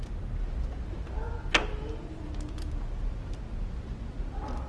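Plastic parts inside a Xerox WorkCentre copier clicking and snapping as they are handled, with one loud snap about two seconds in and a few lighter clicks after it.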